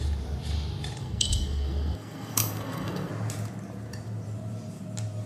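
Scattered metallic clinks and clicks of a 17 mm wrench on the bolts that hold a motorcycle's rear sprocket to the wheel hub, as the bolts are loosened.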